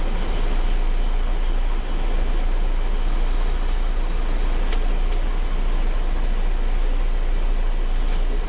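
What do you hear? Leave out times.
Semi truck's diesel engine idling, a steady low rumble heard inside the cab.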